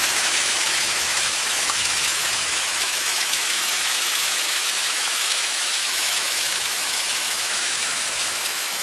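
Water splashing steadily down a landscaped boulder waterfall, an even rushing and splattering over the rocks.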